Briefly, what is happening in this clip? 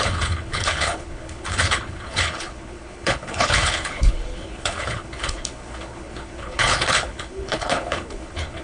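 Metal 1:24-scale diecast model cars handled and set down on a wooden floor: scattered light clacks and knocks, irregularly spaced.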